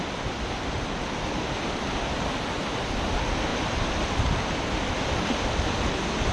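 Fast-flowing river rushing over rapids: a steady, even rush of water.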